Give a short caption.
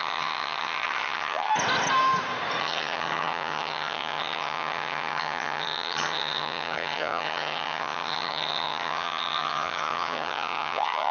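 Busy volleyball tournament hall: many overlapping voices, volleyballs being hit and bouncing on the courts, and sneakers squeaking on the court floor, in a large hall.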